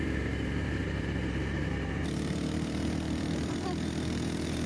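ATV engine running steadily as the quad bike is ridden, a low even hum, with a hiss added from about two seconds in.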